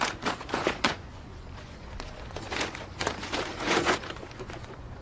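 Paper envelope rustling and crinkling as it is handled, in two spells of short crackles, the second about two and a half seconds in.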